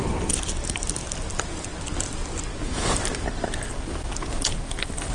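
A person chewing and picking at cooked fish by hand, with small clicks and rustles and one sharper click a little before the end.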